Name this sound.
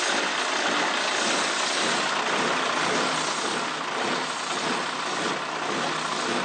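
diesel engine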